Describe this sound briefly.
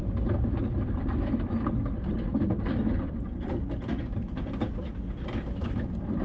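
Hidromek 140 excavator's diesel engine running steadily, heard from inside the cab, with hydraulic working noise and repeated clanks and knocks as the bucket handles stones.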